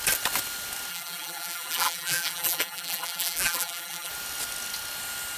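Scattered sharp clicks and taps of small hand tools and a perfboard being handled during soldering, about half a dozen, the loudest about three and a half seconds in, over a faint steady high tone.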